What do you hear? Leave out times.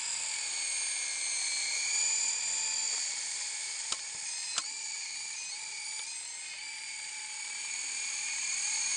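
Syma S033G coaxial R/C helicopter's electric motors and rotors whining in flight, the pitch wavering up and down with the throttle.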